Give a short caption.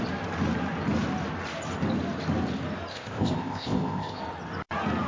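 A basketball being bounced on a hardwood court.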